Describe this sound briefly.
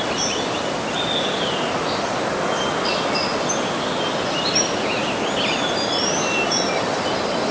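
Wild songbirds chirping in short, high calls that come in scattered clusters, over a steady rushing background noise.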